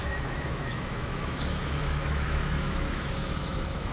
中華街, Fengshan Dist., Kaohsiung City - Food Shop Street
Walking through the Food Shop Street, traffic sound